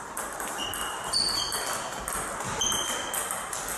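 Table tennis rally: the plastic ball clicking off the bats and the table in quick alternation, several strikes a second, some hits ringing briefly in the hall.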